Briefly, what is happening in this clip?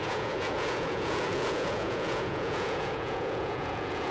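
McDonnell Douglas CF-18 Hornet fighter's twin turbofan engines.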